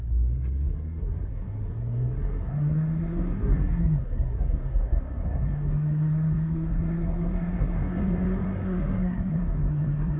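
Toyota Innova's engine, heard inside the cabin, accelerating hard. Its note climbs, drops as the automatic gearbox shifts up about four seconds in, climbs slowly again, and drops at a second upshift about nine and a half seconds in.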